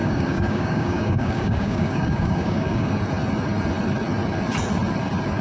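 Steady low rumbling background noise, with a few soft low thumps about a half to one and a half seconds in.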